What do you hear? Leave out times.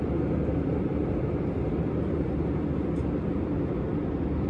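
Steady low rumble of an Airbus A320-200 airliner heard from inside the passenger cabin: engine and airflow noise, with a faint steady hum.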